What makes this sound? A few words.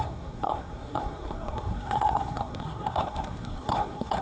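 skates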